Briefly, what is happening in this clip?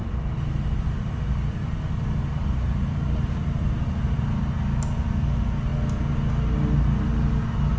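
Steady low rumble of background room noise.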